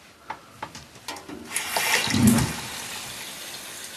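A few light clicks, then water running from a tap, swelling about two seconds in and going on steadily.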